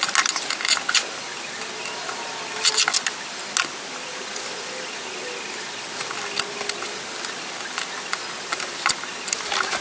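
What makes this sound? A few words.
handling noise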